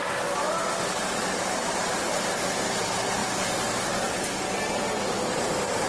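Steady hiss of LPG gas burners running under the cooking pots, with faint voices in the background.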